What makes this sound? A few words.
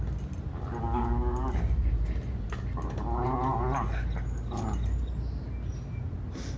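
dog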